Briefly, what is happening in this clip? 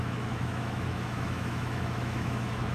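Massey Ferguson 1428V compact tractor running its snowblower.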